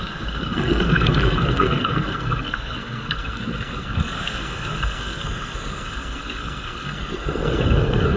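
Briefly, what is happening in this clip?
Scuba diver's regulator breathing underwater.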